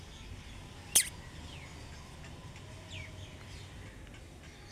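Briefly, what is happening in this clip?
Small birds chirping, with short high falling calls scattered throughout over a low steady background hum.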